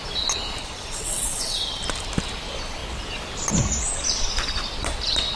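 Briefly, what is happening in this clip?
Small birds chirping repeatedly in the background, with scattered sharp clicks and taps.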